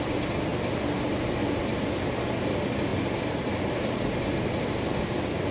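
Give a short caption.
Hugger four-blade ceiling fan running steadily: a constant whoosh of the blades with a low motor hum and a faint high whine.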